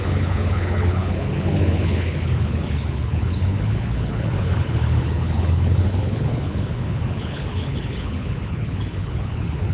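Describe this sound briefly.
Street traffic.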